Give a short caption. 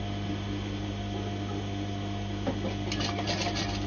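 Sewing machine running steadily while stitching a collar seam, with a few short, louder noises spread through.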